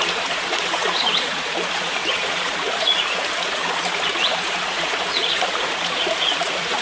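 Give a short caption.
Steady rushing water noise like a flowing stream, with small high ticks scattered through it and a faint low hum underneath.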